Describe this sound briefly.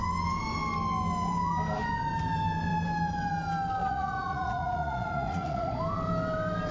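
Fire engine siren wailing on a Code 3 run.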